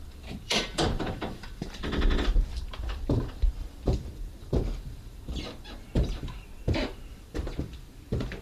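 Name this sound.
footsteps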